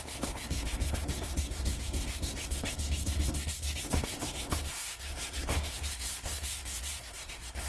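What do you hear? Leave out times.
A belt grinder running briefly.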